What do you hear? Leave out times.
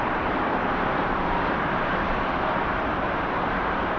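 Jet airliner engine noise.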